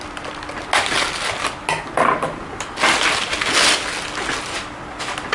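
Scissors cutting open a plastic bag and the plastic wrapping crinkling as a radio transmitter is pulled out of it: a sharp snip about a second in, another a second later, then a longer rustle of plastic.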